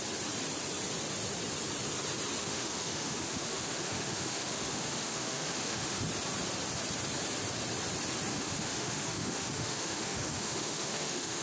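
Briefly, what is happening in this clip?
Waterfall heard close up.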